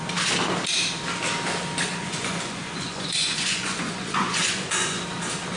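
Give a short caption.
Straps and buckles of an Escape-Mattress SOLO evacuation mattress being fastened around a patient.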